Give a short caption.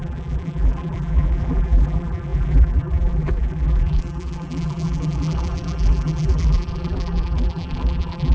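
Steady low rumble of a moving road vehicle heard from inside its cabin: engine and tyre noise on the road.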